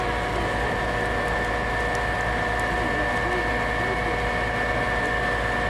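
Fire-service aerial platform truck's diesel engine running steadily while parked, with a steady high whine held at an even pitch.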